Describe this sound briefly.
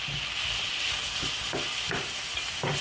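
Callaloo and mixed vegetables sizzling steadily in olive oil in a frying pan. A wooden spoon stirs them, giving a few light knocks and scrapes against the pan.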